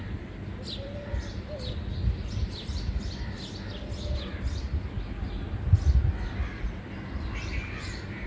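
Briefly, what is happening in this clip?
Birds chirping in a busy, overlapping chorus.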